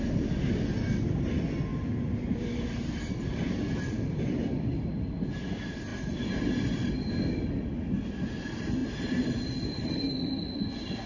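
Passenger train coaches rolling past at close range, a steady loud rumble of wheels on rails. A thin, high squeal from the wheels comes and goes, strongest near the end.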